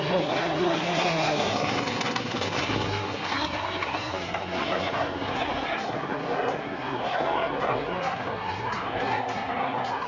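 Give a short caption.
Supermarine Spitfire Mk XIX's Rolls-Royce Griffon V12 engine and propeller in a low display pass.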